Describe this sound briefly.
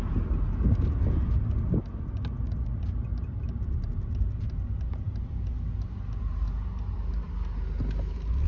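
Mercedes-Benz SLK 230's supercharged 2.3-litre four-cylinder engine heard from inside the cabin while driving.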